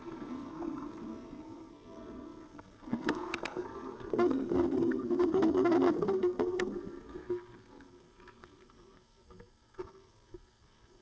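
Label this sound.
underwater water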